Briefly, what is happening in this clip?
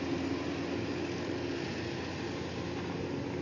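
Heavy diesel engine running steadily at an even pitch.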